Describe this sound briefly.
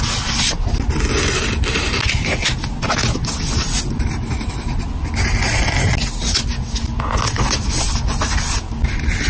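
Close-up paper sounds: a large paper sticker handled and pressed down onto a grid notebook page with the fingers, in a run of short scraping and crackling strokes.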